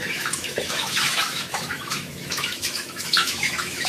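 Shallow bathwater splashing in a bathtub as a hand moves through it, in a run of small, irregular splashes and drips.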